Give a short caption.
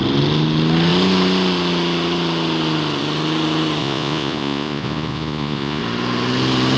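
John Deere pro farm pulling tractor's diesel engine working at full power, dragging a weight-transfer sled down the track.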